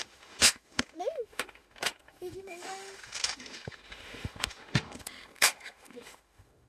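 Plastic checker pieces clicking and clacking on a checkerboard as they are picked up and moved, in short irregular knocks, with soft voices in between.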